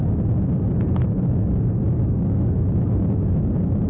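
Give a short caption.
Steady jet engine and airflow noise inside an airliner's cabin during the climb after takeoff, a deep, even rumble with no change in level.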